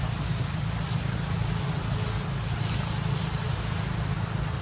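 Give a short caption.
A chorus of insects in the trees.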